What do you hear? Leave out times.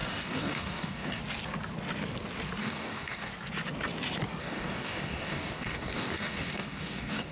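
Leaves and small branches rustling and snapping close by as a tree climber moves through dense foliage. Irregular clicks and crackles and a few short rustling rushes sit over a steady low rumble.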